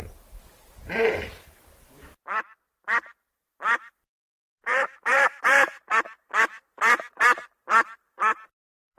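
Animal calls. For about three seconds there are coarse grunting calls over a low rumble. After an abrupt change about two seconds in, a clear run of short, sharp calls follows, repeated in quick bursts of several at a time.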